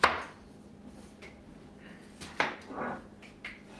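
A few separate sharp knocks and clatters of kitchen things being handled on cabinet and counter. There is one loud knock about a quarter second in, then a cluster of smaller knocks about two and a half to three and a half seconds in.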